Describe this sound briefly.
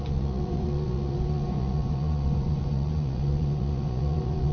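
IAE V2525-D5 turbofan of an MD-90, heard from inside the rear cabin beside the tail-mounted engine, running steadily at low taxi power. It makes a constant deep hum with several steady tones over a low rumble.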